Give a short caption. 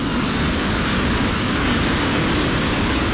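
RC model plane's motor and propeller whining at a steady pitch.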